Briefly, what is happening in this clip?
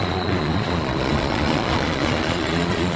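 Electric streetcar approaching along street tracks amid steady city traffic noise.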